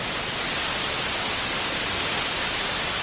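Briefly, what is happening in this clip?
Loud, steady hiss of static, like white noise, covering the whole sound track with nothing else heard above it.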